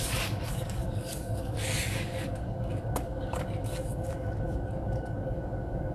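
Paper and plastic sheets rustling and sliding as a vellum planner dashboard is laid over a laminated cover and adjusted, with a couple of light taps, over a steady low hum.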